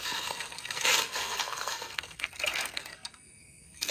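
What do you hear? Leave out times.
Snail shells clattering as a steel bowlful of snails is tipped into a clay pot.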